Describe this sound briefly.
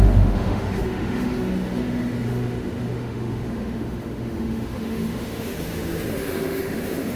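Road traffic.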